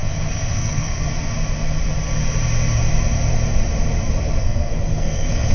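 Home-made dark ambient soundscape meant as a blizzard with metallic grinding and steam: a steady deep rumble under a high hiss, threaded with faint thin ringing tones, swelling and easing slowly every few seconds.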